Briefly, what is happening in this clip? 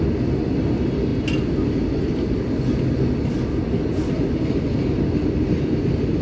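Loaded freight wagons rolling past on the track: a steady low rumble of wheels on rail.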